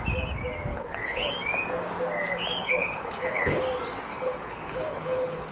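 Birdsong: a bird's short chirps repeating, each gliding up or down, over a string of short lower notes. A couple of light clicks come about half a second in and nearly three and a half seconds in.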